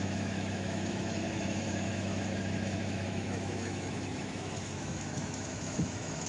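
Small ride boat's motor running steadily with a low hum, a little quieter in the second half.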